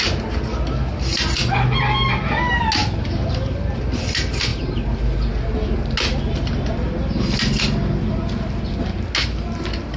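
Sharp snaps and clacks from a small homemade quick-reload speargun being shot into the ground and reloaded, one every second or so, several in quick pairs. A rooster crows about one and a half seconds in.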